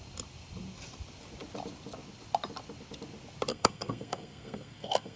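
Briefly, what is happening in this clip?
Small clicks and light metal taps of hand work on the chute blocker's gear motor housing: the back plate being set in place and its screws started.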